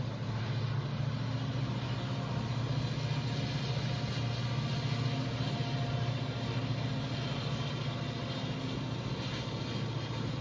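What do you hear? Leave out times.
EMD GT26CW diesel-electric locomotive's 16-cylinder two-stroke engine running under load with a steady low drone, mixed with the rumble of steel wheels on a steel girder railway bridge.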